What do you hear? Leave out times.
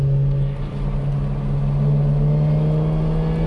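A car's engine at speed on a road course, heard from inside the car.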